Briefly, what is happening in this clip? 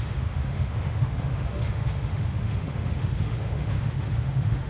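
TasRail container freight train's loaded flat wagons rolling past on the track, a steady low rumble broken by scattered faint wheel clicks.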